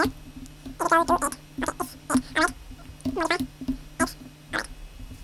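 Computer keyboard typing in short runs, with several brief high-pitched chirping squeaks scattered among the keystrokes.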